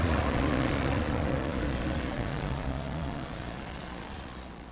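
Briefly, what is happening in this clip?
A city bus running beside the stop with street traffic.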